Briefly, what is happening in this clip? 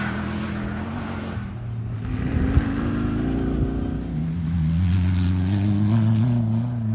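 Comp safari off-road race cars' engines revving hard, the pitch climbing and dropping with throttle and gear changes.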